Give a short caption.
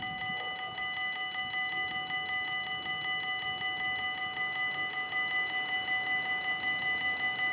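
Electric warning bells of a Dutch automatic half-barrier level crossing ringing continuously, several bells together, in a fast, even clang. This is the warning signal that a train is approaching and the barriers are down.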